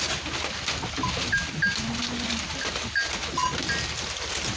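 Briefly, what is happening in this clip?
Goats bleating again and again.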